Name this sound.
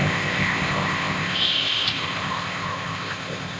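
blowtorch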